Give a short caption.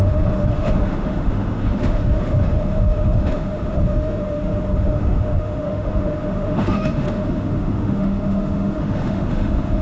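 Car driving: steady road and engine noise with a faint steady whine, scattered knocks and rattles as it goes over bumps.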